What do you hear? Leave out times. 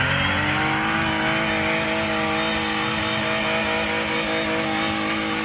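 A car engine running with a low rumble.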